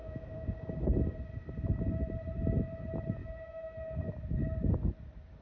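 A steam locomotive's whistle sounding one long, steady note that stops about five seconds in, over low, gusty wind buffeting on the microphone.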